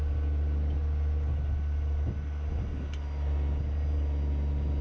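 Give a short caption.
Kubota BX25 subcompact tractor's three-cylinder diesel engine running steadily while the backhoe digs.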